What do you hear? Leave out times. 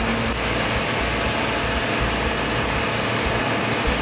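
Fire engine pumping water through hoses.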